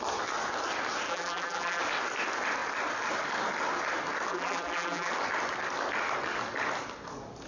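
Audience applauding, dying down about six and a half seconds in.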